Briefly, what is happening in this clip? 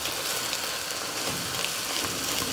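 Eggs frying in oil in an enameled cast-iron pot, with a steady, faint sizzle.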